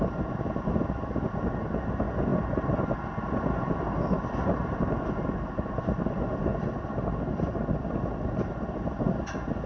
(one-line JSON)
{"title": "Galatas, Crete, on handrails of a pedestrian bridge", "date": "2019-05-02 13:40:00", "description": "contact microphones on a handrails of pedestrian bridge. very windy day", "latitude": "35.51", "longitude": "23.96", "altitude": "5", "timezone": "Europe/Athens"}